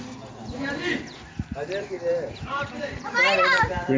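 Children's voices chattering and calling out, with a louder high-pitched call shortly before the end.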